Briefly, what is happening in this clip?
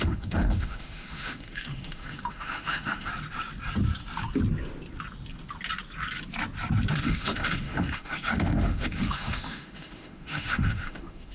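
Scattered knocks and bumps on a small wooden outrigger boat as people handle fishing lines aboard, over faint lapping water.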